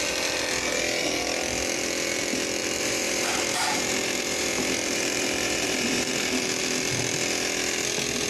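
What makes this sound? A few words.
vacuum cleaner motor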